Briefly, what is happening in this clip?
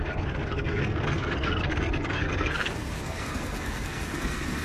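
Boat engine running with a steady low hum under a noisy wash.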